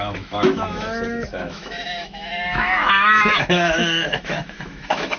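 Tip-over doe bleat can call sounding a drawn-out, wavering bleat that wobbles in pitch, goat-like, loudest about two and a half seconds in.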